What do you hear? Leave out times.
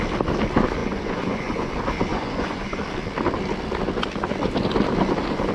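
A vehicle travelling over a rough track, with many knocks and rattles over a steady running noise.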